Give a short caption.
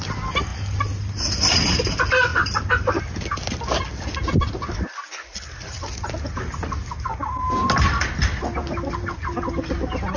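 Backyard chickens clucking, with a rooster crowing.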